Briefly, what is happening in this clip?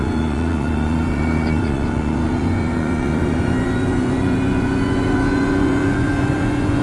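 Cabin sound of a Ford Lightning pickup at high speed, with steady engine and road noise.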